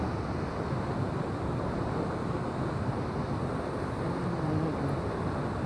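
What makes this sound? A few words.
rushing water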